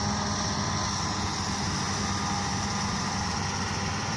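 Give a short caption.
Claas Lexion 760 combine harvester at work cutting and threshing grain: its engine and threshing machinery make a steady, unchanging drone with a strong high-pitched hiss.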